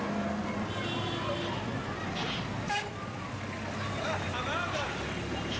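A coach bus engine running with street traffic around it, a short vehicle horn toot about a second in, and people's voices and shouts.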